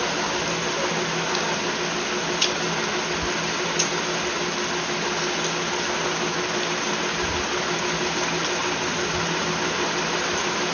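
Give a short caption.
Steady hum and hiss of a running fan, with a few light clicks and taps of fingers against steel plates while eating by hand.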